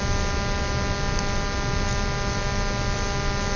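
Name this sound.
electrical hum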